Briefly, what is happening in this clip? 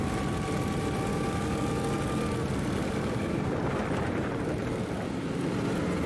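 Go-kart engines running hard on a track, their pitch rising and falling with the throttle through the corners.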